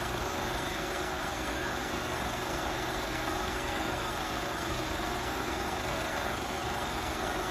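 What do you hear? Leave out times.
Film projector running with a steady mechanical whir that does not change.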